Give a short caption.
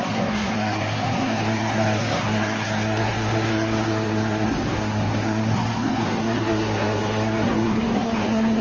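Fortschritt E 281C forage harvester and Massey Ferguson 7480 tractor working a silage harvest together: a loud, steady diesel engine drone with the hum of the harvester's running chopper.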